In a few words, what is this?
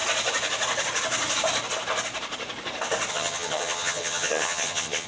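shaving brush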